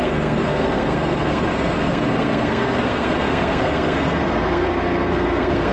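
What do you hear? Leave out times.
Truck engine running steadily to drive a truck-mounted hydraulic loader crane that is lifting concrete slabs, with a few short sharp knocks along the way.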